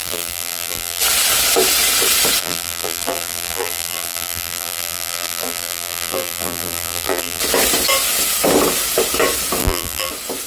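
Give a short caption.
Sliced onions and green chillies sizzling in hot oil in an aluminium pot, with a metal spoon scraping and clicking against the pot as they are stirred.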